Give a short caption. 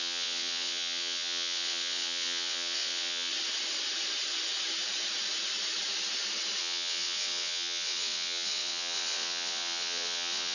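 Fadal VMC-15XT CNC milling machine running its Lyndex 5:1 speed-increaser spindle at high speed: a steady, loud, high-pitched hiss and whine with no change in level.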